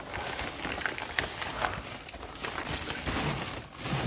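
Plastic crawlspace vapor barrier crinkling and rustling under a person crawling across it, in uneven shuffles and scrapes.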